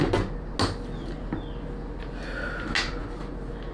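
Plastic sticks of a Boom Boom Balloon game being pushed down notch by notch into the balloon frame: a few separate sharp clicks spread over several seconds.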